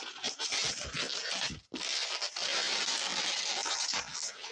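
Latex 260 modelling balloons squeaking and rubbing against each other and the fingers as they are twisted and locked together, in quick irregular scrapes with a brief pause just before two seconds in.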